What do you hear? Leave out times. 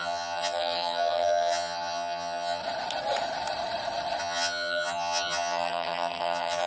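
Small electric gear motors of a toy RC excavator whining in spells as the boom and bucket move. Each spell rises in pitch, holds steady and cuts off, with sharp plastic clicks in between.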